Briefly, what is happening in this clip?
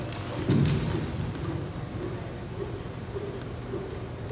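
Horse's hoofbeats on the soft dirt of an indoor arena floor, over a steady low hum.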